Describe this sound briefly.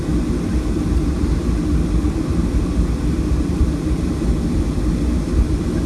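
Boeing 737-700 cabin noise while taxiing: the CFM56-7B jet engines at low taxi thrust, heard through the fuselage as a steady low rumble.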